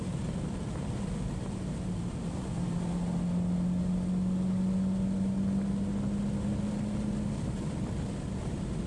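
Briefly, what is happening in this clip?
Mitsubishi Lancer Evolution X's turbocharged 2.0-litre four-cylinder heard from inside the cabin at track speed, over tyre and wind noise.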